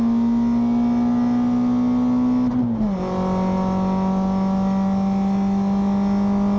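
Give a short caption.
Renault Clio RS's naturally aspirated 2.0-litre four-cylinder, on a 63 mm straight-pipe exhaust from the headers back, accelerating through a gear with a steadily rising drone.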